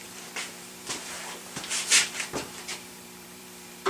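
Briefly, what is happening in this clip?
Light handling noises: a few soft clicks and short scrapes as a steel drill chuck and its taper arbor are picked up and moved about, over a faint steady electrical hum.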